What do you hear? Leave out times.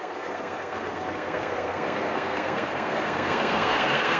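Small Peugeot van's engine running steadily.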